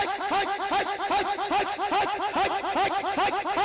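Men's voices chanting a short syllable in unison, repeated quickly and steadily at about five to six a second.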